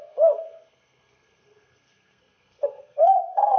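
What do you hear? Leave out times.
Spotted dove cooing: two multi-note coo phrases of arched, looping notes.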